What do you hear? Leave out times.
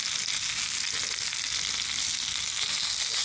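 Lamb pieces and vegetables frying in a speckled enamel pan: a steady sizzle with fine crackling as they are turned.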